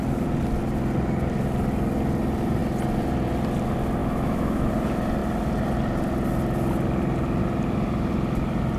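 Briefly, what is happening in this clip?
Boat engine running steadily: a constant low drone with a few steady tones.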